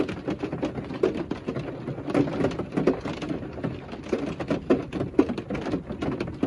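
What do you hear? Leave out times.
Rain falling steadily on the roof and windscreen of a parked Mercedes, heard from inside the closed cabin as a dense, even stream of small drop hits.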